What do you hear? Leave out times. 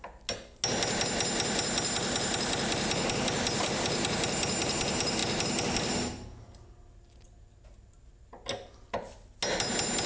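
Hammer striking a brass punch against the steel rear sight of a Smith & Wesson M&P Shield slide, drifting the sight out of its dovetail. A few single taps.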